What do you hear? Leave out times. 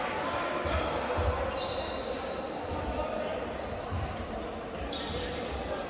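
Badminton play echoing in a large sports hall: rackets striking the shuttlecock.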